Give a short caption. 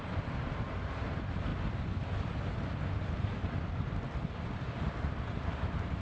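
Steady wind buffeting the microphone of a camera riding in an open pickup bed, mixed with the road and engine noise of the moving truck.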